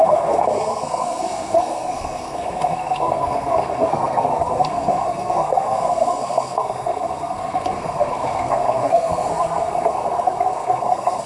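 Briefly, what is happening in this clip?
Underwater ambience: a steady gurgling rush of scuba divers' exhaled bubbles, with faint hissing breaths and a few small clicks, heard through an underwater camera housing.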